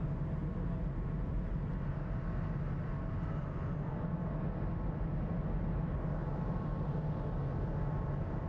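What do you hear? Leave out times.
Marine diesel engines running with a loud, steady low rumble and hum, with the tug working close alongside during the ship's undocking.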